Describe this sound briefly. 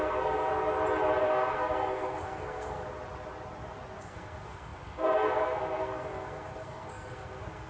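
A distant train horn sounding several blasts at a chord of steady pitches. The first is a long blast that fades out.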